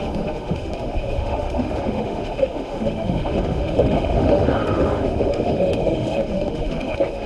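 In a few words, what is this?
scuba bubbles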